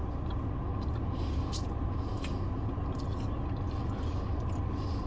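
Steady low rumble of a car idling, heard from inside the cabin, with faint wet clicks of chewing over it.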